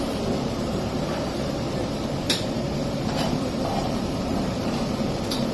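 Steady mechanical hum of running kitchen equipment, with a few light clicks of a metal spoon against utensils.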